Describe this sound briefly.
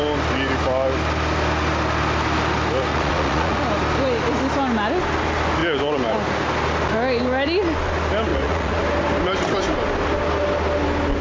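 Infiniti G37's modified 3.7-litre V6 (headers, downpipes, aftermarket exhaust) idling steadily, with people talking over it.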